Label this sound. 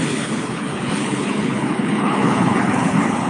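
aircraft engine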